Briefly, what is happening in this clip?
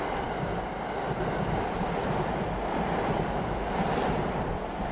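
JR West 683 series 4000 limited-express electric train passing through a station at high speed.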